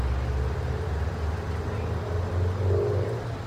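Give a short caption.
Road traffic: car engines running and vehicles passing, a low rumble that swells a few times.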